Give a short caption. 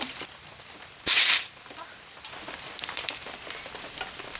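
Makgeolli poured from a plastic bottle into an aluminium kettle, with splashing and small ticks, over a steady high chirring of insects.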